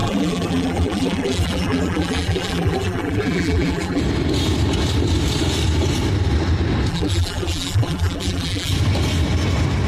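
Open-top four-axle freight wagons of a freight train rolling past on the rails behind a diesel shunting locomotive: a steady low rumble with the clatter of wheels on the track.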